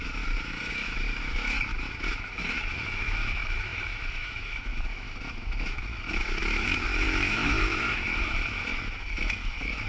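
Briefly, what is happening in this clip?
Honda CRF motocross bike's engine running at varying throttle as it is ridden along a dirt track, with a low wind rumble on the microphone.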